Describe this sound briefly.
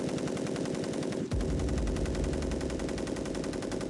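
SAR 762 MT belt-fed machine gun in 7.62×51 mm NATO firing on full automatic.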